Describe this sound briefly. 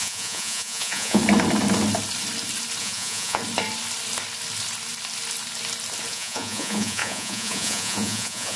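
Diced hotdogs and onion sizzling in an aluminium wok, stirred with a spatula that scrapes and knocks against the pan in scattered small strokes.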